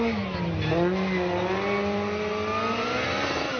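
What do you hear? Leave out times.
Rally car engine revving hard through a tight stage.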